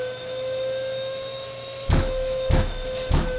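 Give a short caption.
Vacuum cleaner running with a steady whine, its hose held to a concrete wall crack to suck out brushing dust.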